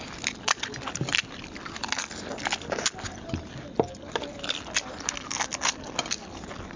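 Crisp, hollow fried puri shells cracking as they are poked open and crunched between the teeth, with chewing: many short sharp cracks at an uneven pace.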